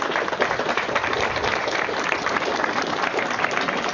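A crowd applauding: many hands clapping in a steady, dense patter.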